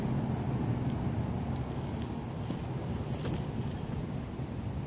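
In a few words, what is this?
insects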